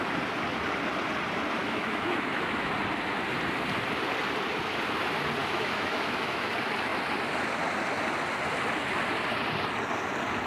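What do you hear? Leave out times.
Waterfall pouring over rocks close to the microphone: a steady rush and splash of falling water.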